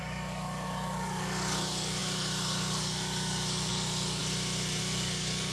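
Gas-engine pressure washer running steadily. The hiss of its high-pressure water spray comes in about one and a half seconds in and holds.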